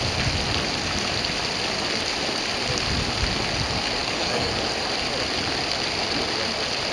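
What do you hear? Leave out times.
Water spraying and gushing through the seam between the closed lock gates of the Chittenden Locks, a steady rushing hiss: Salmon Bay water leaking into the lock chamber.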